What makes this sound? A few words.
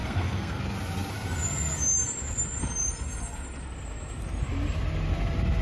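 garbage truck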